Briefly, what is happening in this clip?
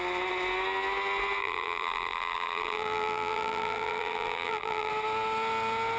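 Suzuki GSX-R 600 inline-four racing engine at high revs, its pitch climbing steadily under hard acceleration.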